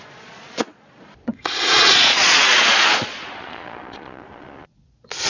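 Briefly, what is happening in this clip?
Estes A8-3 black-powder model rocket motor igniting and burning as the rocket lifts off: a short loud hiss that fades away, heard again in several further bursts with sharp pops in between.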